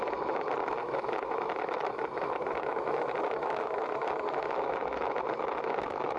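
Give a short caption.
Steady rushing of wind and tyre noise on a camera riding along with a bicycle road race, even and unbroken.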